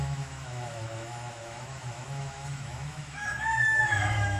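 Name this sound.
rooster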